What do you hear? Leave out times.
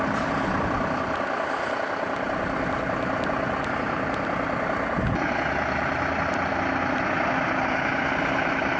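Fire engines idling steadily at the station.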